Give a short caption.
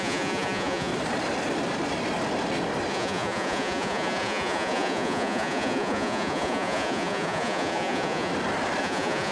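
Freight train's open-top hopper cars rolling past at close range: a steady, loud clatter and rumble of steel wheels on the rails.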